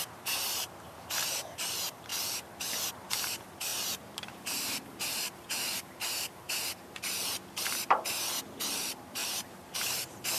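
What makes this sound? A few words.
spray can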